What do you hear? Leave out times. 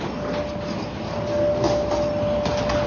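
Suitcase wheels rumbling and rattling along a jet bridge floor.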